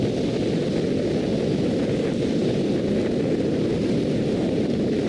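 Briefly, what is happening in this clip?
Steady tyre road noise and wind rush of a car cruising on an expressway, a loud, even rumble.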